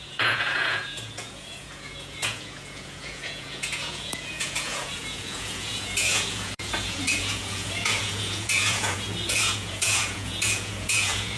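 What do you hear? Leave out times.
Steel spatula scraping and clanking against an iron kadai as chopped tomatoes and onion masala are stirred, over a steady sizzle of frying.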